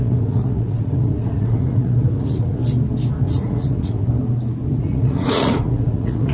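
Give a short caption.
Short scraping strokes of a Mühle R41 double-edge safety razor cutting through lathered stubble.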